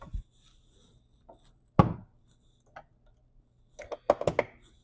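Kitchen utensils and cookware being handled: a single sharp knock about two seconds in, then a quick run of clicks and knocks about four seconds in.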